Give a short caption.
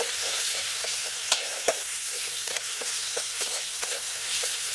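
Ground spice pastes (onion, ginger-garlic and green chilli) frying and sizzling in hot mustard oil in a metal wok, a spatula repeatedly scraping and stirring them against the pan. This is the masala being fried.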